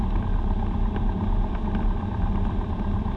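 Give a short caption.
Cessna 172's single piston engine and propeller running steadily at low taxi power, heard from inside the cabin, with a few faint sharp clicks.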